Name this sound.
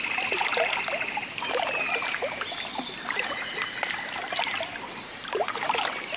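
animal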